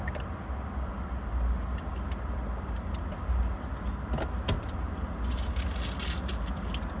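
Road traffic passing, heard from inside a stationary car as a steady low rumble. Near the end comes a short run of light clicks and rattles.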